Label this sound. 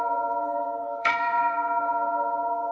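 bell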